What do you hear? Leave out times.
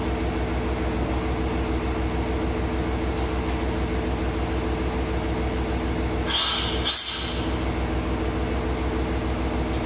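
H100 diesel-electric railcars idling close by with a steady engine drone while two cars are coupled.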